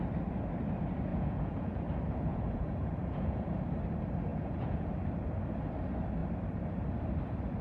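Freight train cars rolling past, a steady low rolling noise of wheels on the rails.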